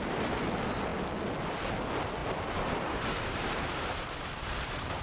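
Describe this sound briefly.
Steady wind rush and rumbling buffeting on the microphone in flight, over a paramotor's two-stroke engine running at low throttle.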